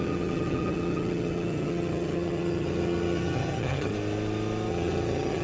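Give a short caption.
Kawasaki Z900RS inline-four engine on its stock exhaust, heard from the rider's seat, pulling up through the gears with the revs rising and dropping back at each upshift.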